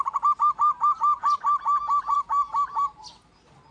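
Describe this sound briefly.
Local zebra dove (perkutut) cooing.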